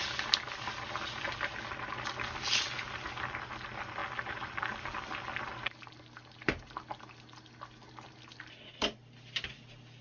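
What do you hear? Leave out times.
Curry simmering and bubbling in a ceramic-coated pan, with a wooden spatula stirring and tapping against the pan.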